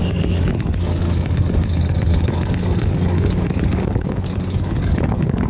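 Vespa scooter engines running steadily at cruising speed, heard from a moving scooter, with wind noise on the microphone.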